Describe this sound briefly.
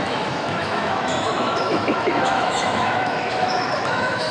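Basketball being dribbled and bounced on a hardwood gym floor during play, under the indistinct voices of players and onlookers.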